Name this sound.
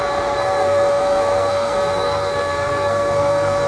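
paint sprayer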